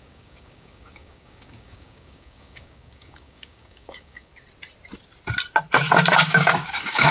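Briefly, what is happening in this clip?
Rustling footsteps and handling on the forest floor around a bamboo frame.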